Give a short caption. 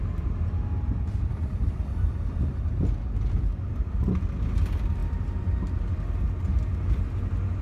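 Road and engine noise heard inside a moving vehicle's cabin: a steady low rumble of tyres and engine while driving at an even speed.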